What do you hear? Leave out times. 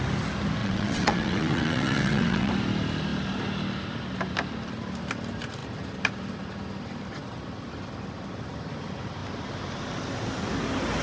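Paintbrush bristles scrubbing dust off the metal front panel of a Victor JA-S35 amplifier, over a steady low rumble like engine or traffic noise. A few sharp clicks.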